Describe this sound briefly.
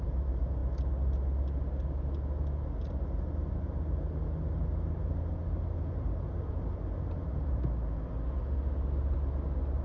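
A car driving on city streets: steady low engine and road-noise rumble.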